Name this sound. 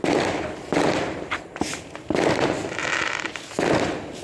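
fireworks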